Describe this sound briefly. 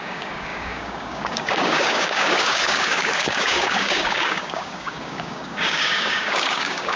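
Water splashing and sloshing at the surface in two bouts.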